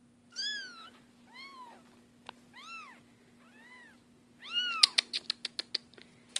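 Four-week-old Bengal kittens mewing, five high calls about a second apart, each rising then falling in pitch; the kittens are away from their mother for the first time and looking for her. From about halfway in, a quick run of sharp clicks, about five a second, is the loudest sound.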